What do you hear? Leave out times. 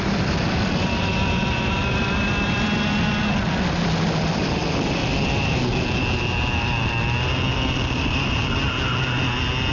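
Single-speed KA100 two-stroke kart engine heard from on board at racing speed, its pitch climbing steadily down each straight and dropping sharply off throttle into each corner, several times over.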